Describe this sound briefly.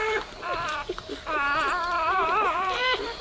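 Newborn Weimaraner puppies squealing and whimpering: many short, high, wavering cries overlapping one another.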